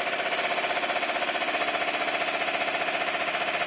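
Stuart triple expansion model marine steam engine running fast on compressed air: a rapid, even train of exhaust beats over a steady hiss.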